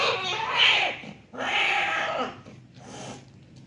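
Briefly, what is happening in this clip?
Domestic cats in a fight yowling: a string of drawn-out caterwauls, each rising and falling in pitch, about six in all with short gaps between.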